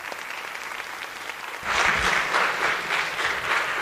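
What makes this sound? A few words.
applause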